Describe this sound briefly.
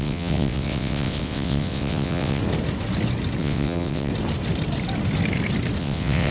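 Many vintage hot rod engines idling together on the sand.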